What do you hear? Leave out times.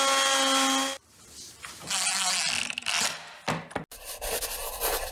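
Quick cuts of woodworking workshop sounds. Faint scraping comes first.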